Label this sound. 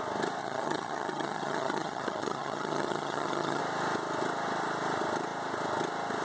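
lawn mower engine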